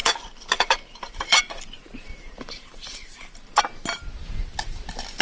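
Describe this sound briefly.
A metal knife cutting a seared T-bone steak on a china plate, with scraping and clinks of metal on porcelain.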